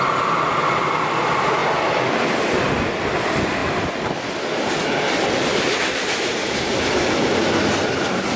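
A long freight train of hopper wagons, hauled by a red electric locomotive, passing close by at speed. The steel wheels on the rails make a continuous rolling noise with a clickety-clack clatter. A high steady tone fades out within the first second.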